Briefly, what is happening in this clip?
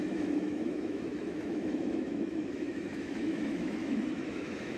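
Steam locomotive 45596 Bahamas, a three-cylinder LMS Jubilee 4-6-0, passing at speed with its train of coaches.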